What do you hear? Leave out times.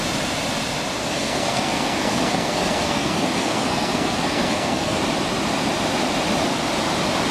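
Ocean surf breaking on a sandy beach: a continuous rush of white water from several rows of waves washing up the sand.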